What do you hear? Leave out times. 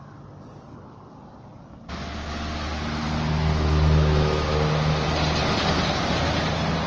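Trucks passing on the road.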